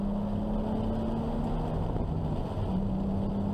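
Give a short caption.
Nissan 370Z's 3.7-litre VQ37 V6, heard from inside the cabin, accelerating hard.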